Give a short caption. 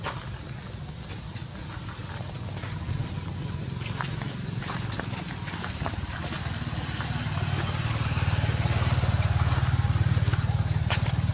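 Dry fallen leaves crunching and crackling in scattered sharp clicks under walking macaques, over a steady low rumble.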